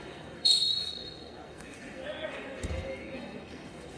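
A referee's whistle gives one short, loud blast to start the wrestling from the referee's position. Voices shout after it, and there is a low thud about three seconds in.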